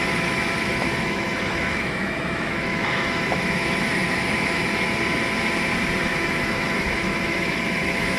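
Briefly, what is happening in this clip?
A bee vacuum's motor running steadily with a whine, its hose sucking bees out of an opened wall cavity.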